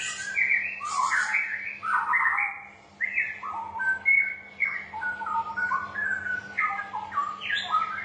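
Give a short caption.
Straw-headed bulbul (cucak rowo) singing: bursts of rich, bubbling, warbled phrases with brief pauses between them. A faint steady hum runs underneath.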